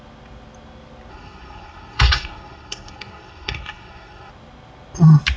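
Computer keyboard keys and mouse buttons clicking as shortcuts are pressed: a handful of separate clicks at uneven intervals, the loudest about one and a half seconds in, with a short cluster near the end.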